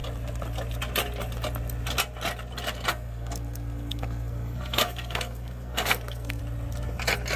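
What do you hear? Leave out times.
Mini excavator's diesel engine running steadily while the bucket works stumps and soil, with frequent sharp clanks and knocks at irregular intervals.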